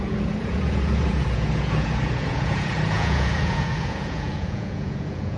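A car engine running, its sound swelling between about one and three seconds in and then easing off.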